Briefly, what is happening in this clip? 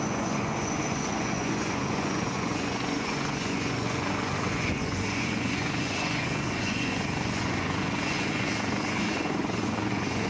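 HAL Light Combat Helicopter, with its twin Shakti turboshaft engines, hovering and manoeuvring low: steady rotor and turbine noise with a high whine running over it.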